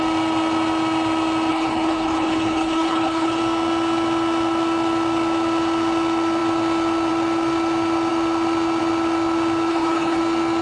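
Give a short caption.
Paint stripper heat gun running steadily, its fan motor giving a constant whine over the rush of air, while it heats a GPU on a laptop motherboard to reflow the chip's solder.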